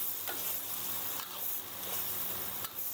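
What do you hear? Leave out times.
Chilli sambal sizzling as it fries in a wok, with a metal ladle scraping and clinking against the wok as it is stirred. Underneath runs a steady low mechanical hum.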